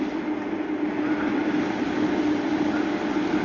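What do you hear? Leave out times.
Vitamix blender motor running continuously at high speed.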